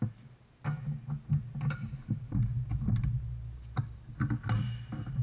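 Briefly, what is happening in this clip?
Hand socket ratchet clicking in short strokes as bolts on an exhaust manifold and catalytic converter are turned, with scattered metal clinks and knocks of tool against part, a few of them louder.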